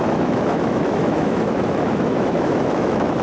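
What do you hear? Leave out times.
Steady road and wind noise of a car cruising at about 60 km/h, a constant rushing hiss.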